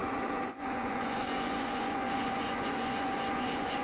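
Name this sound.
lathe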